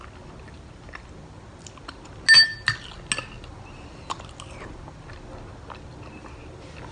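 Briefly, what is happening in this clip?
Metal spoon clinking against a glass bowl a few times, each clink ringing briefly.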